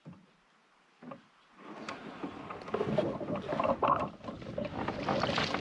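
Water splashing and sloshing beside a canoe, with scattered knocks and clicks, as a caught smallmouth bass is held in the water. It starts about one and a half seconds in after a near-silent moment and is loudest a little past the middle.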